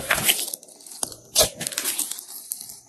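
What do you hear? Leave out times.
Hands squeezing, kneading and stretching glossy slime mixed with pink slime, making sticky crackling and irregular sharp pops and clicks. Dense crackling comes in three spells, with quieter squishing in between.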